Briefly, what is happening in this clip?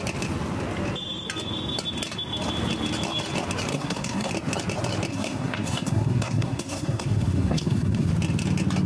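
A steel ladle scraping and clinking against a wok as shredded cabbage and vegetables sizzle and are stir-fried, with many quick clicks all through.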